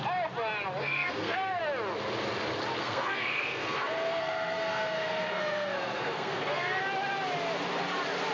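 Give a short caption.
Dirt-track race cars' V8 engines running at speed in a pack, over a steady din from the rest of the field.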